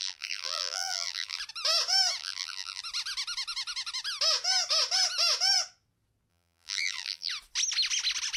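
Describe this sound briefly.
Rapid high-pitched squeaking.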